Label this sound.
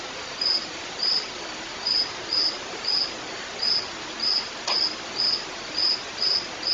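cricket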